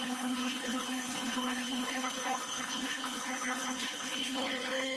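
Electric palm sander running steadily as its pad sands along a wooden board, a constant motor hum with a whine. The tone shifts slightly near the end as the sander is moved.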